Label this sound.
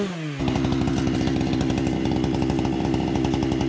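chainsaw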